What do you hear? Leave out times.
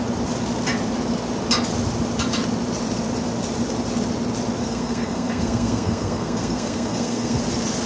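Tongs clinking against the grate of a drum smoker as meat is turned, scattered sharp metal clicks over a steady background hum.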